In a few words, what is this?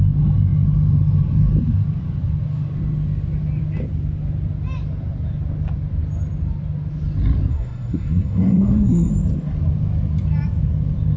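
car engine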